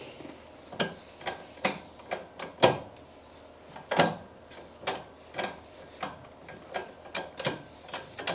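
Manual gear lever being worked through the gears: a string of irregular clicks and clunks as the lever is moved, with its shaft now and then touching the edge of the hole in the carbon-fibre tunnel top.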